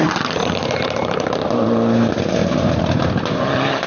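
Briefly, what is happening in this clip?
Rally cars driven flat out, one after another: engines revving hard, their pitch climbing and dropping again and again through gear changes and braking.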